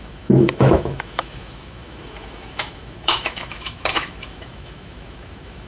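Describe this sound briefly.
Handling knocks and clicks of a Kiev medium-format camera's TTL prism finder and camera parts.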